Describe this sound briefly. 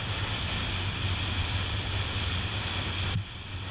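1976 Honda XL175's single-cylinder four-stroke engine running while the motorcycle is ridden, with heavy wind noise over the microphone.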